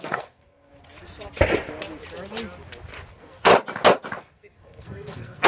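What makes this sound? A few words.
pistol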